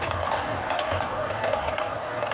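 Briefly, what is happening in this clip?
Model freight train rolling past close by, its wheels clicking rapidly and irregularly over the rail joints over a steady motor hum, the sound building as the cars pass.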